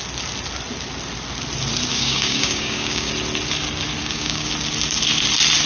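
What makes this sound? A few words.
frying food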